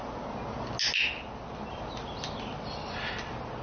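Cockatiel giving a short, harsh squawk about a second in, the loudest thing heard, followed by a few faint clicks.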